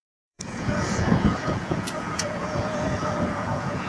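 Car driving along a road, heard from inside the moving car: a steady low engine and tyre rumble that starts about half a second in, with two light clicks about two seconds in and a faint steady whine near the end.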